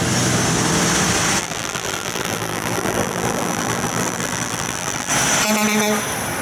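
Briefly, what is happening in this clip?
Heavy diesel trucks driving past close by.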